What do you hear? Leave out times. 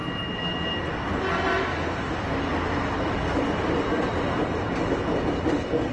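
Vintage trams running past on the rails, with the rumble of wheels on track growing as a car passes close.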